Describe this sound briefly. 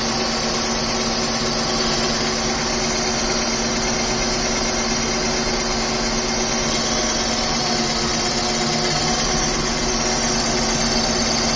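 K&T milling machine rigged as a lathe, turning an Aquamet 22 stainless bar with a carbide insert: steady machine hum and a steady high whine with the hiss of the cut, a depth of cut the machine takes comfortably.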